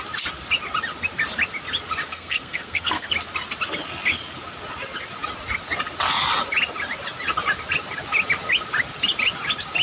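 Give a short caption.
Olive-winged bulbuls calling: a running series of short, quick chirps.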